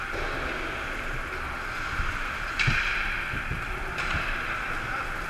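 Steady ambient noise of an indoor ice hockey game heard from the players' bench, with the distant scrape and clatter of play and the rink's hum, and a sharp knock about two and a half seconds in.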